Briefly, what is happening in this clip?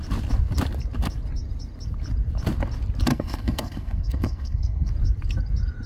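Irregular wet knocks, slaps and splashes as large fish are handled in a plastic basin of muddy water and moved into a woven sack, over a steady low rumble.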